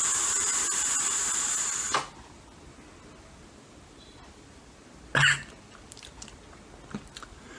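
Steady hiss of a Fogger V4 dual-coil rebuildable atomizer being drawn on while its coils fire, lasting about two seconds and ending in a click: the first test puff on freshly rebuilt and wicked coils. About three seconds later comes a brief cough-like burst.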